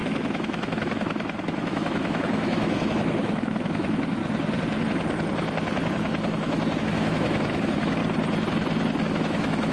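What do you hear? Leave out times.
Bell 205A-1 (civilian UH-1H Huey) helicopter running on the ground with its single turbine engine and main and tail rotors turning: a loud, steady sound with a strong low hum.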